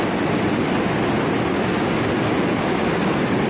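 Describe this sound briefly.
Loud, steady rush of a whitewater rapid pouring over and between boulders, heard close up.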